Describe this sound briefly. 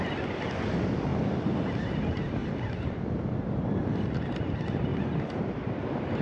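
Wind buffeting the microphone over the steady wash of surf breaking on the beach.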